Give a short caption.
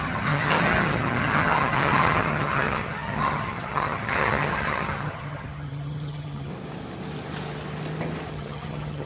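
Loud outdoor road and wind noise from a phone recording beside a highway.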